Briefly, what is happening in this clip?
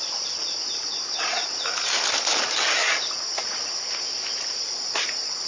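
Steady high-pitched insect chorus, with scattered crisp rustles and snips of fresh banana leaves being cut and handled.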